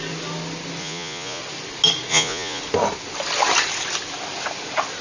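Dishes being washed by hand in a stainless steel sink. Two sharp clinks of crockery come about two seconds in, then a knock, a stretch of sponge scrubbing on a ceramic bowl, and a few small knocks.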